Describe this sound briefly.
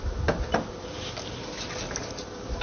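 Wooden spoon stirring brown sugar into pumpkin puree in a glass mixing bowl.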